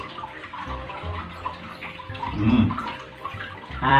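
Running water trickling steadily, with a brief low pitched vocal sound about two and a half seconds in.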